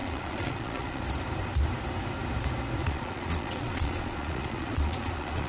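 A metal spoon scraping scales off a whole fish on a plastic cutting board: a run of short, crisp scraping strokes, one or two a second, a few of them with a dull knock against the board.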